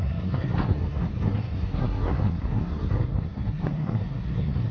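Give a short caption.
Motorcycle engine running under way at road speed, heard from the rider's on-board camera with wind and road noise. The engine note shifts up and down several times as the bike slows and picks up speed in traffic.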